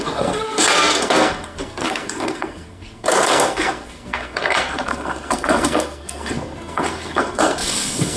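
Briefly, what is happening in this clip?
Paint tubes clattering and knocking as they are gathered up and dropped into a plastic bin.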